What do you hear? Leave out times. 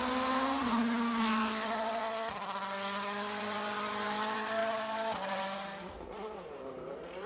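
Rally car engines revving hard on a gravel stage, climbing in pitch and dropping sharply at each gear change, over and over.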